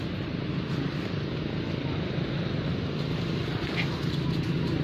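A steady low motor hum over a wash of outdoor noise, growing louder near the end, with a short faint high squeak about four seconds in.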